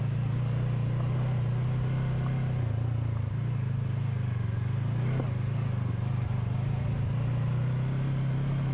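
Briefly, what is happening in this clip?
Yamaha YZF-R3's parallel-twin engine running steadily at low road speed on gravel.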